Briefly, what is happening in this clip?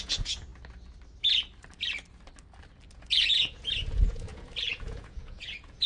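A flock of budgerigars chirping continuously in quick, short calls.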